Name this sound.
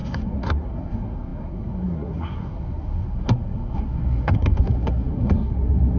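car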